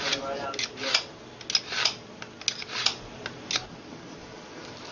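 Kitchen knife slicing through a raw beef roast and knocking and scraping on the cutting board: a string of short, sharp strokes, about two a second, for the first four seconds.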